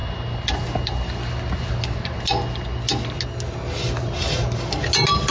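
Mini tubing cutter turned around a copper refrigerant discharge line, giving scattered ticking clicks as it cuts through the pipe, with a burst of louder clicks and knocks near the end. A steady low hum sits underneath.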